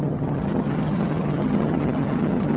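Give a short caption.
Heavy diesel truck engine.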